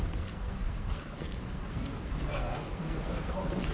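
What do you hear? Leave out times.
Footsteps on stone paving while walking, with a low rumble of wind on the microphone and faint voices in the background.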